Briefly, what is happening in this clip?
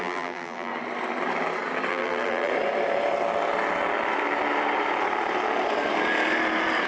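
Monster truck's supercharged V8 engine revving hard, its pitch rising and falling as the truck drives over dirt jumps, heard loud over the stadium background noise.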